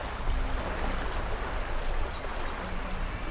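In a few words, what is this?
ocean waves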